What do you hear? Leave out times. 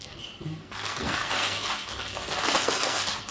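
Wrapping crinkling as it is handled.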